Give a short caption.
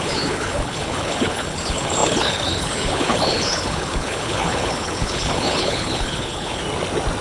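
Steady lake water lapping and wind, with birds calling over it.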